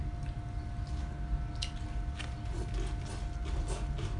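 Close-up mouth sounds of chewing and biting fresh raw vegetables and herbs, with scattered short, sharp crunches and clicks over a steady low hum.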